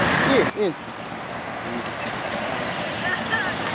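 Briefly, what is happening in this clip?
Street traffic noise with motorcycle engines running and indistinct voices.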